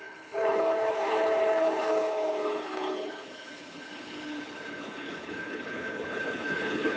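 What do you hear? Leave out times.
Amtrak P42DC diesel locomotive sounding its horn in a series of blasts as it approaches, over a bell ringing steadily.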